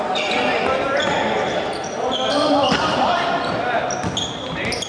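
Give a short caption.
Basketball bouncing on a wooden gym floor, a scatter of short knocks, under the voices of players and onlookers calling out, echoing in a large hall.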